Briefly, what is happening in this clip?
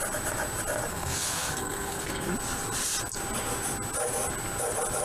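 Pencil scratching and rubbing on drawing paper in short runs of quick back-and-forth strokes as lines are gone over and thickened.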